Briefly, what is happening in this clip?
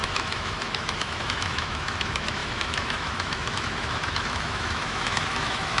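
HO-scale model train running on the layout track.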